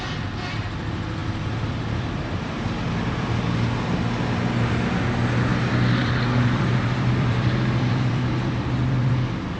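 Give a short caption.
Diesel-electric locomotive approaching slowly with a passenger train.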